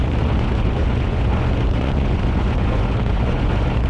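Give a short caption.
Cessna 150's four-cylinder Continental O-200 engine and propeller running at a steady drone.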